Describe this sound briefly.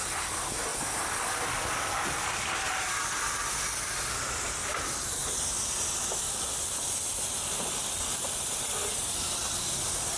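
Water spraying onto a motorcycle as it is rinsed down: a steady hiss that swells and fades as the spray moves over the bike.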